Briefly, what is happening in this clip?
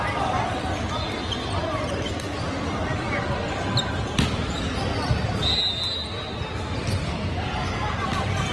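Gym noise during an indoor volleyball match: sneakers squeak briefly on the hardwood court now and then, balls hit and bounce, and players and spectators call out, all echoing in the large hall.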